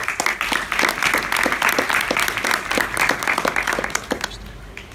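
Audience applauding, with dense clapping that fades out about four and a half seconds in.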